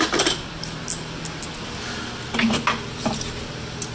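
Metal tool clinks as an E10 Torx socket is picked out of a socket set and fitted to an engine bolt: a short clatter at the very start, then a few more clinks about three seconds in, one with a short ring.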